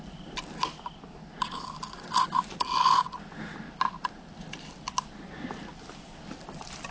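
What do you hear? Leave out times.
Intermittent close rustling and crunching in dry pine straw, broken by several sharp clicks.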